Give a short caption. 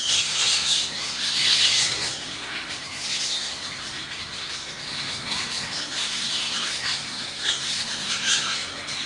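A flock of small parakeets chattering in the trees: a continuous run of shrill squawks and chirps, with a few brief lulls.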